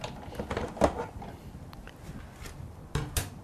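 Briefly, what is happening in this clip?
Hand-cranked Sizzix die-cutting machine being turned, its rollers pressing the cutting plates, magnetic platform and die through. It makes a faint low rumble with scattered sharp clicks.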